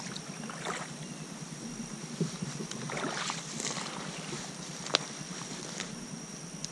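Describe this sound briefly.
Footsteps sloshing through shallow swamp water and wet marsh grass, irregular steps with grass and brush swishing against the legs.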